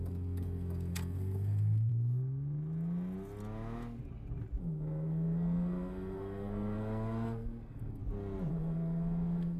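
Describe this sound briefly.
BMW 330xi's 3.0-litre straight-six, heard from inside the cabin under acceleration. It holds steady revs.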